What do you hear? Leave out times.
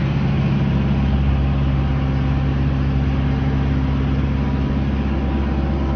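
Ford F-550's 6.7-litre Power Stroke V8 turbo diesel running steadily, with the PTO engaged to drive the bucket's hydraulics.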